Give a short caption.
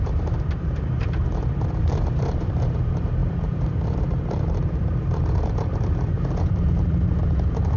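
Vehicle driving on an unpaved dirt road, heard from inside the cab: a steady low rumble of engine and tyres with scattered light rattles and ticks.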